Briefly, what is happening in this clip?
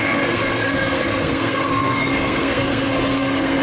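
Siemens Charger diesel-electric locomotive running, its Cummins QSK95 diesel engine holding a steady low hum over train running noise.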